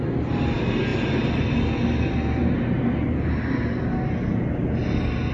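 Ujjayi pranayama breathing: slow, drawn-out breaths in and out through the nose with the throat muscles constricted, making a steady hushing, airy sound like fogging up a mirror with the mouth closed.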